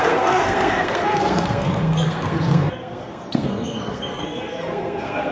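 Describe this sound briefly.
Live sound of a basketball game in a gymnasium: the ball dribbling on the hardwood floor, squeaks and indistinct voices from the players and crowd.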